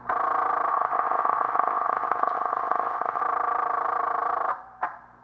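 A telephone bell rings steadily for about four and a half seconds and stops abruptly. A moment later there is a single sharp click, as of the receiver being lifted.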